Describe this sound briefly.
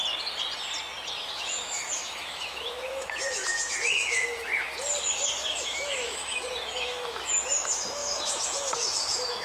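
Mixed birdsong from several birds, many quick chirps and whistled phrases overlapping.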